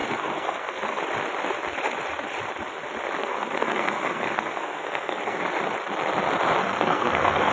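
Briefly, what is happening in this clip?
Heavy rain falling steadily, splashing on a wet concrete rooftop terrace.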